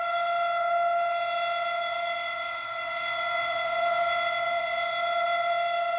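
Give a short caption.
Federal Signal Thunderbeam RSH-10 warning siren sounding its steady alert signal: one held pitch with a bright stack of overtones, swelling and dipping slightly in loudness.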